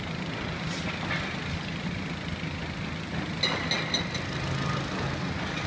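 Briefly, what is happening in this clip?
Heavy demolition machinery working: a high-reach excavator's diesel engine running steadily.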